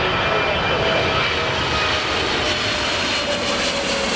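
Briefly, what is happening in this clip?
Twin GE90 turbofans of a British Airways Boeing 777-300ER on final approach, gear down: a loud, steady jet roar as it passes low overhead, with a whine that slowly falls in pitch as the aircraft goes by.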